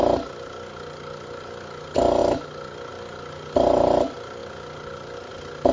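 Single-cylinder air compressor pump running with its air cleaner off, under a steady hum. Its intake sound swells loud four times, each for about half a second, as a hand is put over and taken off the open intake port. Suction at the intake shows the newly replaced valve is working.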